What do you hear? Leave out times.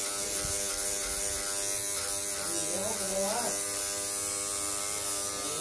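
Electric hair clipper with a No. 2 guide comb, lever closed, running with a steady hum while it cuts through short hair, blending out the line left by the No. 1 guard in a fade.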